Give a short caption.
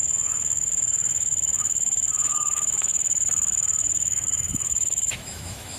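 Insects trilling in one steady high-pitched drone, with a few faint bird chirps.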